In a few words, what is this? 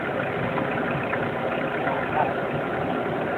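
knock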